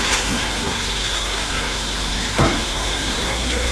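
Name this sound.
pickup truck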